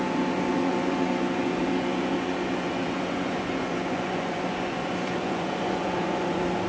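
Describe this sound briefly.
Powered-up Mori Seiki NVX5100 CNC vertical machining center standing idle, its cabinet cooling fans and auxiliary units giving a steady whir with several steady hum tones.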